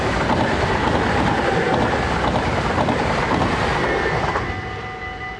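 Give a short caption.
Level-crossing bells ringing steadily with a pulsing ring.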